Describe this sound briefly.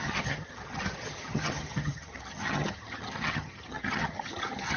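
A horse chewing and pulling mouthfuls of alfalfa hay from a hay net: irregular crunching and rustling all through.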